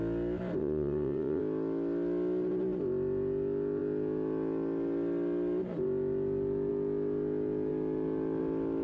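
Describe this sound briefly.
Triumph Thruxton R's 1200 cc parallel-twin engine at full throttle, shifting up through the gears.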